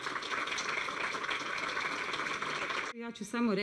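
Audience applauding, a dense patter of clapping that cuts off abruptly about three seconds in, followed by a woman starting to speak into a microphone.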